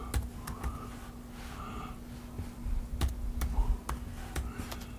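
Typing on a MacBook Air laptop keyboard: scattered key clicks at an uneven pace, over a faint steady hum.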